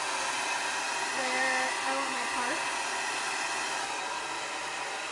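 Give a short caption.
Le Compact travel hair dryer running on its top fan speed: a steady rush of air with a constant whine.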